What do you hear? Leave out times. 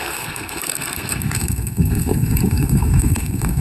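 Wood campfire crackling.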